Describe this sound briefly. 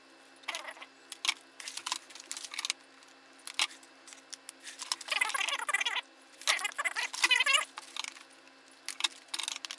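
Thick 7-mil mylar foil bags crinkling as they are handled, with scattered clicks and short snips of kitchen scissors nipping their corners.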